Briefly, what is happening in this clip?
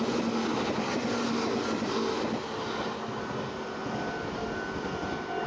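Japanese level-crossing warning bell ringing in a steady, pulsing "kan-kan" while the barriers are down.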